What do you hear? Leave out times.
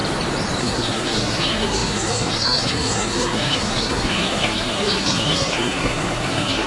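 Steady wind blowing across a barley field.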